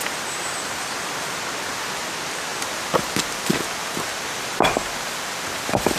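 A few footsteps on forest litter and stones, then a single sharp knock about four and a half seconds in and two or three more knocks shortly after: a hand-held stone striking a tarp stake to drive it into the ground.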